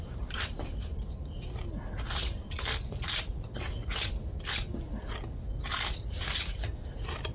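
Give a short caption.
Steel pointing trowels scraping and pressing a wet sharp-sand mortar mix into the joints between stone flags, in a run of short, irregular scrapes.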